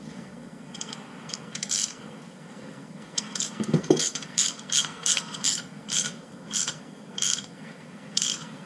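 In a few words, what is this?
ratchet wrench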